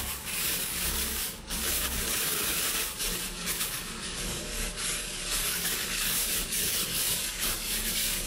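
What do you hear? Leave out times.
Thin plastic food bag crinkling and rustling as hands rub salt onto a piece of beef inside it.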